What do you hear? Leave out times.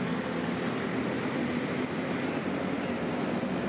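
Several racing kart engines running together in a steady, loud drone whose pitch wavers up and down as the karts lap the track, in an enclosed arena.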